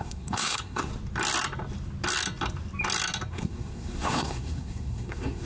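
Socket ratchet turning the chain-adjuster stud on a 1981 Honda 185S, tightening the drive chain: short bursts of pawl clicking on each back-swing of the handle, about six times, a little under a second apart.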